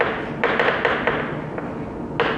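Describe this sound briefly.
Chalk writing on a blackboard: sharp taps of the chalk striking the board.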